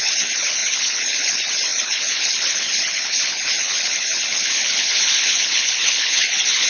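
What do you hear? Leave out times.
Steady rush of a mountain stream and waterfall.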